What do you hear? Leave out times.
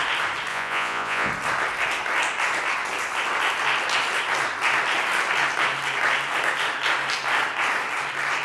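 Audience applauding.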